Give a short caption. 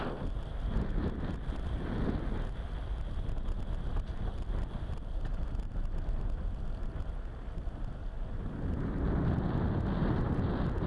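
Wind buffeting the microphone of a camera riding along on a moving recumbent trike: a steady low rumble that swells in gusts several times.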